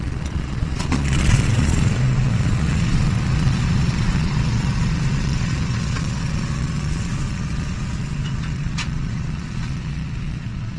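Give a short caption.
A John Deere Gator utility vehicle's engine running as it drives away across a field, slowly fading.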